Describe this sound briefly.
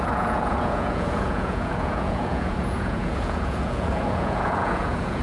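Steady outdoor rumble with a faint, even engine hum from distant traffic.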